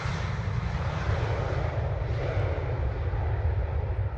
The track was recorded at one of the last visits of a soviet Tupolev TU-154M to Prague-Ruzyne airport. The plane was owned by Slovakia Government at that time. By Dec 31, 2017 the aircraft, which was the last active Tupolev TU-154 in EU at all, has been retired. After that the plane was not wrecked luckily, but went to aviation museum of Kosice, Slovakia :-) For recording I used a Canon EOS 6D with a mounted Sennheiser MK-400 (mono) mic.